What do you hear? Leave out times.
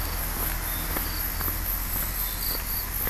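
Insects chirping in a fast, even, high-pitched pulse over a low steady rumble.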